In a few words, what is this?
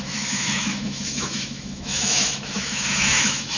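breathing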